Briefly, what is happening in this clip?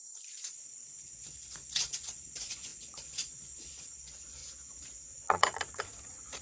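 Steady high-pitched chorus of insects in rural vegetation, faint, with a few sharp clicks scattered through.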